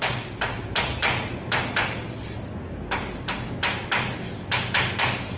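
Chalk tapping and scratching on a blackboard as a line is written: a quick, irregular run of sharp clicks, about three a second.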